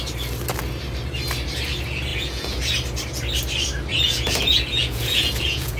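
Small birds chirping in quick repeated clusters, over a steady low rumble.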